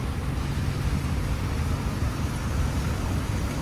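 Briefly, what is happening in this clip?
Steady city traffic noise: a low rumble of cars in slow, heavy traffic.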